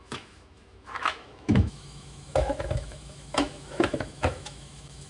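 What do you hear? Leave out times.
Shopping items being handled and put away: a string of clicks, knocks and packaging rustles, with longer bursts of rustling now and then.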